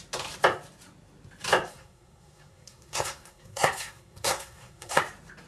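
Kitchen knife dicing the white part of an onion on a wooden cutting board: about seven separate cuts, each a sharp knock of the blade through onto the board, unevenly spaced with a pause of over a second in the middle.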